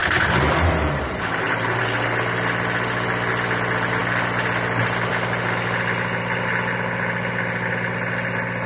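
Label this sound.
sawmill engine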